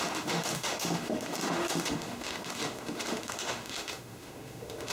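Plastic zip-top bag being sealed by hand: crinkling film and a run of quick clicks as the zipper is pressed shut, thinning out near the end.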